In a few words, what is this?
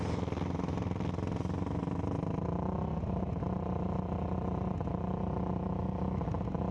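ATV engine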